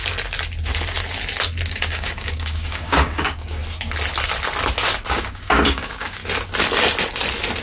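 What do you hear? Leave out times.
Clear plastic bag of a brake master cylinder rebuild kit crinkling and rustling as it is opened and the small parts inside are handled.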